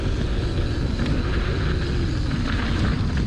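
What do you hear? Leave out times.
Mountain bike riding a dirt flow trail: a steady rush of wind on the microphone and tyre noise, with clicks and rattles from the bike over bumps.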